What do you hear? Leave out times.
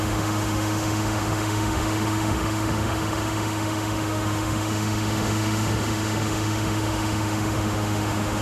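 The long-tail boat's stern-mounted inboard engine runs at a steady, even speed while the boat is under way. It is a loud, unchanging drone heard from right beside the engine.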